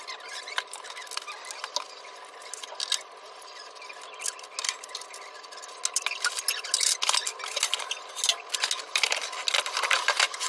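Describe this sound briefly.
Irregular clattering, clicking and knocking as the white steel frame pieces of an IKEA TROTTEN flat-pack unit and its cardboard packaging are handled and fitted together. The knocks come in clusters.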